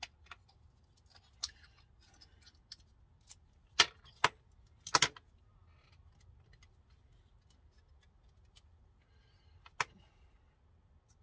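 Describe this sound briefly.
Scattered small clicks and clinks of paint bottles, a stirrer and a metal can of lacquer thinner being handled on a workbench.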